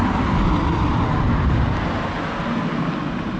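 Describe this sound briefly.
An Audi hatchback drives past on the street.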